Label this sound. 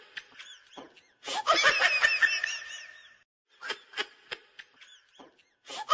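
laughter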